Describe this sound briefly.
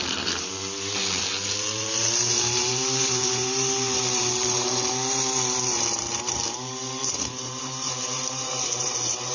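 Echo two-stroke string trimmer running at high throttle while cutting grass along a creek bank, its engine pitch dipping and recovering as the line bites into the growth.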